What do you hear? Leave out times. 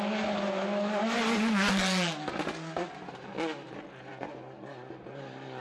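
Open-cockpit sports-prototype race car's engine revving hard, its pitch climbing and dropping again and again as the car accelerates out of the bends and lifts or shifts between them.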